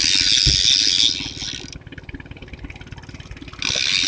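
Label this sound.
fishing reel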